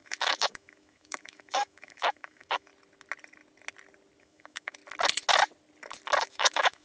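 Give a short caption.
Steel lock pick scraping and clicking against the pin stack inside a euro-profile cylinder lock while it is being picked, heard as irregular sharp clicks and short scrapes in clusters, sped up.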